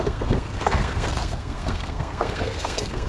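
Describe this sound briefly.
Wind buffeting the microphone, a steady low rumble, with scattered small knocks and rustles from handling fishing gear and fish over the water.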